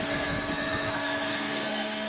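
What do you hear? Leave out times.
Old belt-driven Hodson and Gault 110 V DC generator running steadily while powering a 220 V universal motor that spins along with it. Together they give a steady machine hum with several higher tones.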